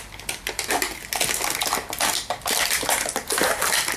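Clear plastic Shopkins toy case being handled: a quick, irregular run of plastic clicks and crackles as its lid and compartments are worked and small plastic toys rattle inside.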